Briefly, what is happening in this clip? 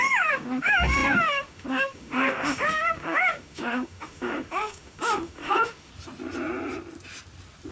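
Newborn Gordon Setter puppies squeaking and whimpering as they nurse: many short, high squeals that rise and fall in pitch, coming thick and overlapping.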